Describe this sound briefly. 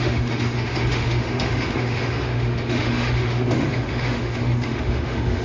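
Motorized steel roll-up shutter door opening.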